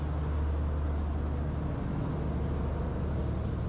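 A vehicle's engine running steadily: a constant low drone with a rushing noise over it, as heard while riding along.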